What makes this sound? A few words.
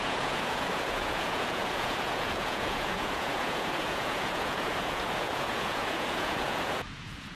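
water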